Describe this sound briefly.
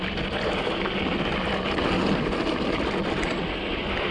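A 2014 Giant Trance 3 full-suspension mountain bike ridden down a dirt trail: a steady rush of tyre noise, bike rattle and wind on a GoPro microphone.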